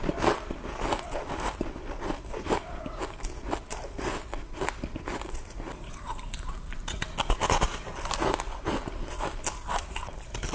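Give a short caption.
Close-up crunching and chewing of refrozen shaved ice: a dense, continuous run of crisp crackles as the packed ice is bitten and ground between the teeth.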